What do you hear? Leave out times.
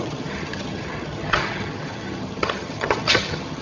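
Scattered metal clicks and knocks from fitting the front brake caliper back over the disc and handling its parts.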